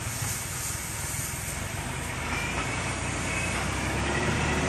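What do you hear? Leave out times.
New Holland Workmaster 75 tractor's diesel engine running steadily as it drags a box blade over the gravel.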